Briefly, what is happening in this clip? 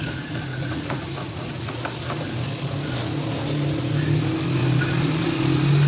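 Chopped onion and garlic sizzling in butter in a nonstick frying pan.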